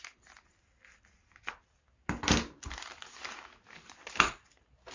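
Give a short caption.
Clear plastic parts bags crinkling as they are handled, and scissors cutting one bag open.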